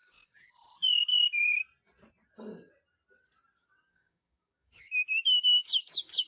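Brown-chested jungle flycatcher singing two clear whistled phrases. Each is a run of notes stepping down in pitch, and the second ends in a few quick downward-sweeping whistles.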